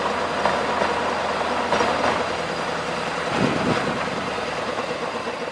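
Turbocharged T-40 tractor's air-cooled diesel engine running steadily under load, driving a rear-mounted rotary tiller through the soil.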